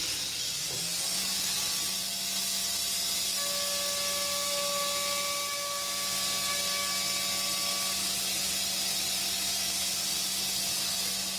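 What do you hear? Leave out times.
Mazak VARIAXIS j-600/5X AM five-axis machining centre milling an aluminium alloy part: a steady spindle whine of several tones over the hiss of coolant spray.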